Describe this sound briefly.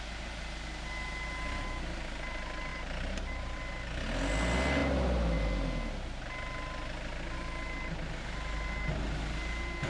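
Clark GTS30 forklift running.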